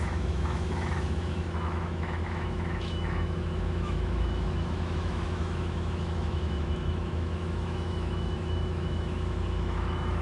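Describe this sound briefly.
Inside a hydrogen fuel-cell electric double-decker bus: a steady hum with a constant high whine while the bus stands.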